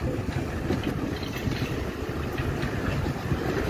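Heavy truck's diesel engine running with a steady, rattly rumble.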